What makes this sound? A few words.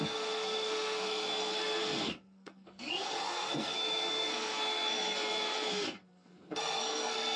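drill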